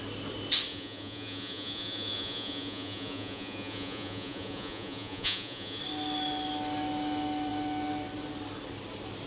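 Electric local train (EMU) running with a steady electrical hum. Two sharp clicks come about a second in and halfway through, and a steady pitched tone is held for about two seconds after the second click.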